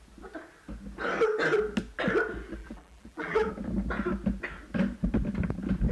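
A boy coughing hard in repeated fits, as if choking on smoke and ash.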